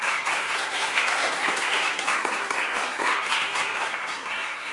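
An audience applauding, many hands clapping at once, tapering off near the end.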